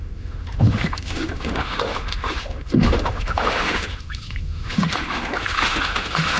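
Water trickling and sloshing against a small wooden outrigger boat, with a low rumble underneath. There is a knock on the wooden hull about half a second in and a louder, sharper one about two and a half seconds in.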